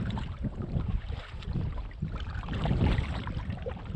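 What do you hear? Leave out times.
Kayak paddle strokes splashing in the water.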